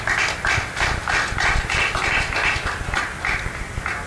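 Children whispering to each other close to a microphone: a quick run of breathy, toneless syllables.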